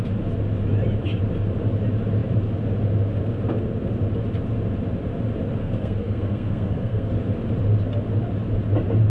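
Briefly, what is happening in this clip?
Running noise inside an E257-series electric limited express train moving at speed: a steady rumble and hum of the car rolling along the track, with a few faint clicks.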